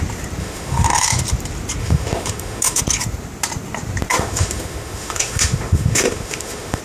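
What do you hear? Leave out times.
Knife scraping and prying at razor fish shells: scattered clicks, scrapes and cracks of blade on shell.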